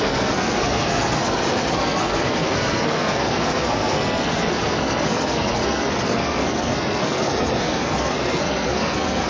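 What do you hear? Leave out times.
Mountain stream rushing over rock cascades and small waterfalls: a steady, loud rush of water.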